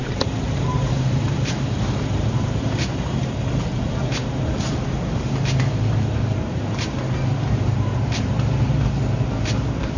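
Supermarket background: a steady low hum with a few faint scattered clicks.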